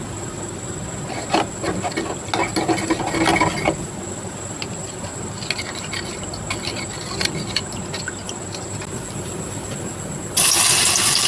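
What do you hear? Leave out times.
Raw banana slices deep-frying in hot oil in a kadai.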